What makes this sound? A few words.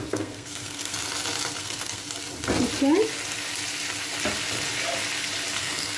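frying food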